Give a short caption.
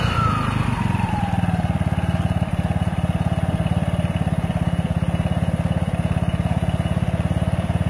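Scooter engine running with its CVT cover off.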